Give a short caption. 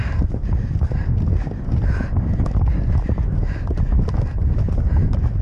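Wind buffeting a head-mounted action camera's microphone at a gallop, a steady loud rumble, with the horse's galloping hoofbeats underneath.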